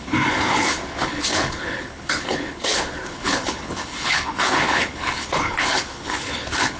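Trowel scraping and tapping against stone and lime mortar: a run of short scrapes with a couple of sharper knocks about one and a half and two and a half seconds in.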